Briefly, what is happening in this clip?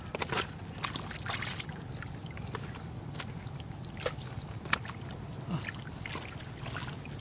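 Scattered small splashes, drips and trickles of water over a steady low hum.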